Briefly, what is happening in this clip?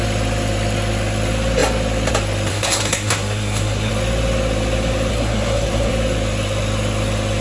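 Volvo EC18C mini excavator's diesel engine running steadily while the boom and arm are worked and the upper structure slews.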